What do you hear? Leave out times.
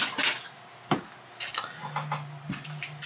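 Foil wrapper of a Panini Mosaic trading-card pack crinkling and crackling as it is handled and opened. The sound comes in bursts of quick, sharp clicks.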